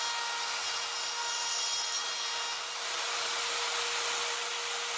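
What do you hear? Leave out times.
Router spindle motor on a homemade CNC mill running with a steady whine while its bit cuts a groove into plywood.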